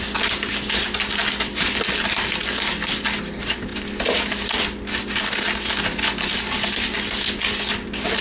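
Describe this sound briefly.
Metal spoon stirring and scraping a damp, crumbly powder of borax, washing soda and Epsom salt with lemon juice in a plastic bowl: rapid, irregular scratching and clicking. The mix is still too dry to stick together.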